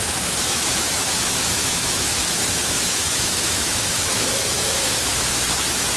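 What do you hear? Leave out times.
Steady rushing noise with faint voices under it.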